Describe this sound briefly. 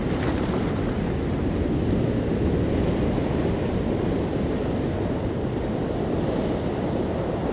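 Ocean surf breaking and washing up a sand-and-pebble beach.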